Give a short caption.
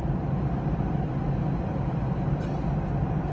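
Steady cabin noise of a jet airliner in cruise flight: an even drone of engines and airflow, strongest in the low range, with a few faint clicks.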